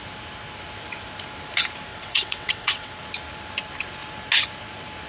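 Computer keyboard typing: about nine separate key clicks, unevenly spaced, as a password is entered at a sudo prompt. The last keystroke, near the end, is the loudest.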